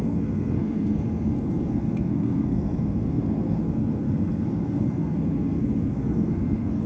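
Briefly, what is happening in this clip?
Jet airliner cabin noise at a window seat beside the engine during descent: a steady, deep rumble of turbofan engine and airflow.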